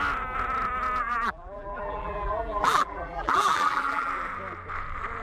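Several men giving loud, long, wavering wordless yells and wails that overlap, with a short break just before one and a half seconds in. These are the staged cries of a mock battle under a volley of arrows.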